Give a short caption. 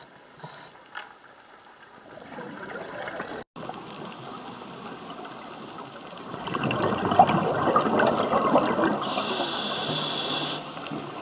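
Underwater sound of a scuba diver's breathing: long stretches of bubbling exhaled air from the regulator, with short hisses between them.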